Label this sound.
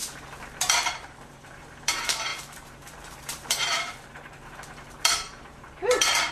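kitchen utensil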